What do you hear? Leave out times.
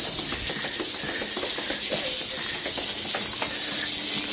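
A loud, steady high hiss with faint scattered clicks underneath.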